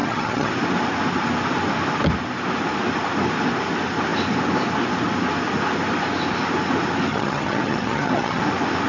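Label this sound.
background noise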